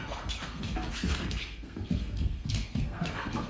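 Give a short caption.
Over-aroused Rhodesian ridgeback–pit bull mix panting rapidly, with a few short whines in the later part, and light clicking as it moves about on a laminate floor.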